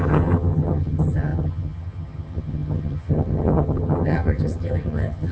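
Strong storm wind buffeting the microphone, a low rumble that eases off for a moment in the middle, under a woman talking.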